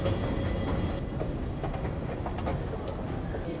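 Steady low rumble and clatter of machinery and rail noise in an underground metro station, with a few faint high tones over it.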